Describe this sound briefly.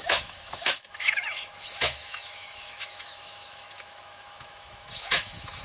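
Cordless drill driving screws into pine boards in several short runs, among sharp knocks and clatter of boards being handled and fitted.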